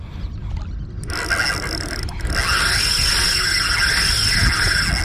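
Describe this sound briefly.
Spinning reel being cranked.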